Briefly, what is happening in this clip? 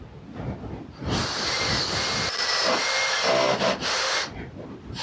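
Cordless drill boring a 9/16-inch hole through a plywood reel, its motor whining steadily in two runs.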